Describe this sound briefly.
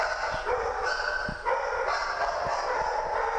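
Several dogs barking and yipping over one another at play, a continuous din of overlapping barks with no pause.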